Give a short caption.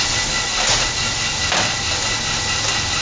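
Steady hiss.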